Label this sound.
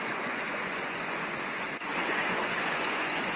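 rushing noise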